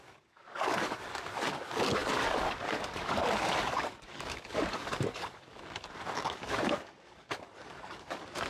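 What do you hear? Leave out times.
People wading through water hyacinth in a muddy canal: water sloshing and leaves rustling and crushing in long bursts as they push through the tangled plants, with quieter stretches between.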